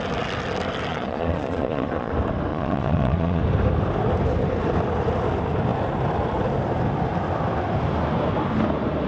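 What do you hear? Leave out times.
Wind rushing over the microphone with steady road noise during a fast downhill longboard run.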